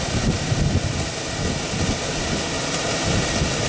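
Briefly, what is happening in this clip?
Wood-pellet biomass boiler plant running with a steady rushing noise as its fuel feed starts up.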